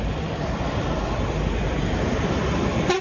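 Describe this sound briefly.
Busy street traffic: vehicle engines running with a steady low rumble and horns tooting.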